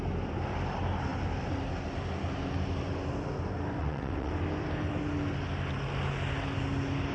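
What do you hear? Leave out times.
Engine pumping water to a hose-fed water-jet flying platform, running hard at high revs with its pitch shifting up and down with the throttle, over the rush of the water jets spraying.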